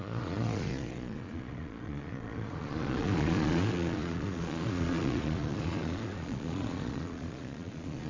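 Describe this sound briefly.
A pack of racing karts with single-cylinder four-stroke clone engines running hard around a dirt oval, the buzz swelling as the karts pass by and fading between passes, several times over.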